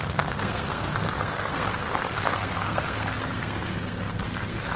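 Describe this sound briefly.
Water fountain splashing steadily: a dense patter of falling water.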